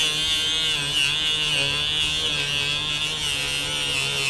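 A small handheld rotary pet nail grinder, a cheap low-torque Dremel-style tool, runs with a steady buzzing whine while its small bit grinds the wood of a gunstock. The pitch wavers slightly as the bit is pressed in.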